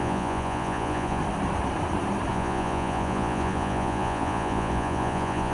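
Steady background noise: an even hiss and low rumble that does not change, with no distinct clicks or knocks.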